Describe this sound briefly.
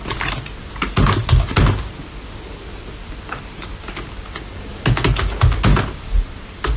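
Computer keyboard typing: irregular runs of keystrokes broken by short pauses.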